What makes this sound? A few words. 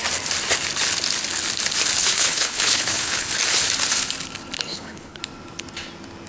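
plastic bag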